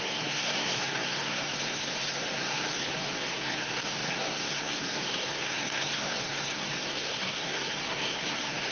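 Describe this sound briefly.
Water at a rolling boil in a stainless steel pot on a stove: a faint, steady bubbling hiss dotted with small pops.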